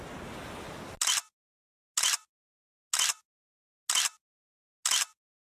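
Ocean surf noise for about a second, then cut off, followed by six sharp camera-shutter clicks about once a second with dead silence between them.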